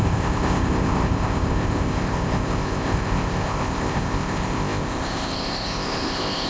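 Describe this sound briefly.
GWR passenger train rolling slowly along a station platform: a loud steady rumble with a low hum.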